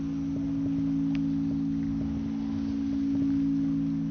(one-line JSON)
{"title": "water tank, near Parque Cultural de Valparaíso, Chile - sonic activation of a water tank", "date": "2014-12-04 14:09:00", "description": "sonic activation of responding frequencies and resonances in an old water tank during a workshop at Tsonami Festival 2014", "latitude": "-33.05", "longitude": "-71.63", "altitude": "51", "timezone": "America/Santiago"}